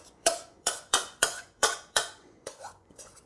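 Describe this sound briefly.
Spoon scraping and tapping against a white mixing bowl as the vegetable mixture is scraped out.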